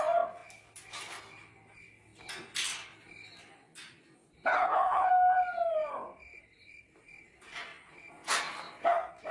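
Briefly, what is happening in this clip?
Animal calls.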